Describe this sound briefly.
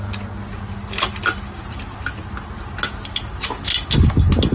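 Small clicks, ticks and rattles of parts being handled while a muffler and its cover are fitted to a two-stroke brush cutter engine and screwed on, over a steady low hum.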